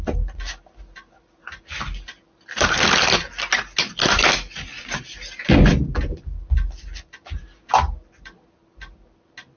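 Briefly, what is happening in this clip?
A tarot deck being shuffled by hand in repeated bursts of riffling and card noise, with soft thumps as the deck is handled.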